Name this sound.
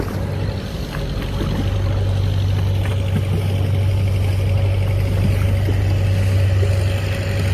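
boat engine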